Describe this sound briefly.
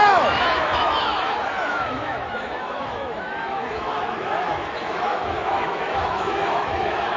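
Basketball being dribbled on a gym's hardwood floor under the noise of a packed crowd of spectators talking and shouting.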